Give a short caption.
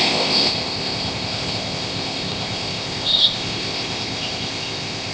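Steady rushing of fast floodwater in a channel in spate, pouring over rocks and past a pipe laid across the stream.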